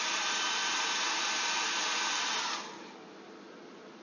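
1200-watt hair dryer running on high: a steady rush of air with a motor whine, switched off about three seconds in, its whine dropping as the fan winds down.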